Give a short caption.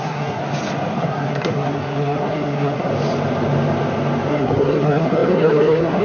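Deutz-Fahr 9340 TTV tractor's 7.8-litre six-cylinder turbo diesel running steadily while pulling a tillage disc, heard around the cab.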